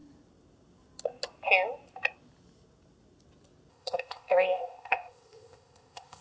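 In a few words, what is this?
communication switch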